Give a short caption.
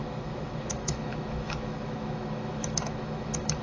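Computer keyboard clicking.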